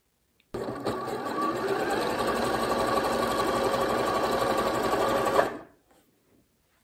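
Bernina b38 electric sewing machine running steadily, stitching a zigzag stitch through thick knitted wool and elastic. It starts suddenly just under a second in and stops about five seconds later.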